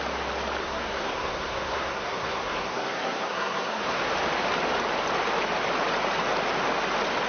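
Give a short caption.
Shallow rocky creek flowing over stones, a steady rushing babble of water.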